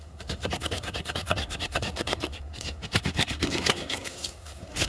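Spyderco Bushcraft knife's O1 steel spine scraping along a branch, a quick irregular run of scratchy strokes shaving off bark and fluffy wood shavings for tinder.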